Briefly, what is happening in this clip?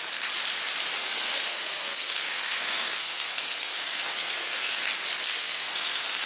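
Steady rain falling on wet paving and lawn: a dense, even patter of drops that holds at the same level throughout.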